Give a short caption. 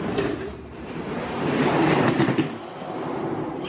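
Spin Master die-cast monster trucks rolling down a plastic race track: a rattling rumble that swells and fades.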